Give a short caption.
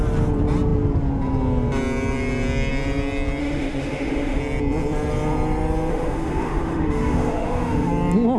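Small two-stroke 50cc dirt bike engine, stock, heard from on the bike while riding. It revs up hard.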